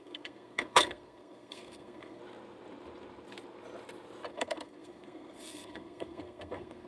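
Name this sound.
ratchet wrench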